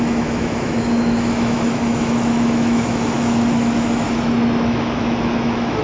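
N700A Shinkansen train rolling slowly alongside the platform as it comes to a stop, a steady rumble with a constant low hum. A few higher steady tones come in near the end.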